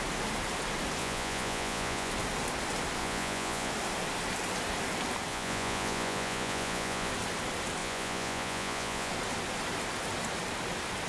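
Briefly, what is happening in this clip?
Heavy rain falling steadily in a thunderstorm.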